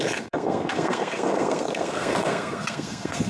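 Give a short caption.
Skateboard wheels rolling on concrete, with repeated sharp clacks and knocks of boards striking the ground.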